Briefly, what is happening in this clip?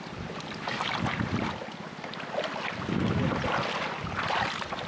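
Shallow muddy water sloshing and splashing in irregular bursts as hands work inside a bamboo plunge-basket fish trap.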